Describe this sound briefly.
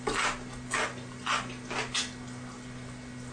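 Close-miked eating sounds.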